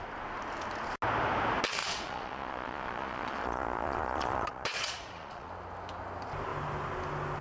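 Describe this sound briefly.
Hatsan Striker .25-calibre break-barrel spring-piston air rifle firing pellets.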